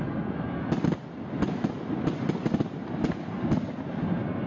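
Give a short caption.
Fireworks display: a dense, unbroken barrage of bangs and crackling as rockets go up and aerial shells burst.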